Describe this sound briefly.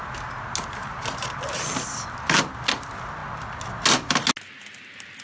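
Sharp plastic clicks and clacks as the accordion side panel of a window air conditioner is slid and snapped into the unit's side track.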